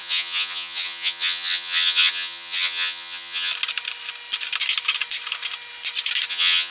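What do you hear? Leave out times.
Rapid clicks and knocks of bar clamps, a nail gun and pine boards being handled while cabinet shelves are glued and clamped.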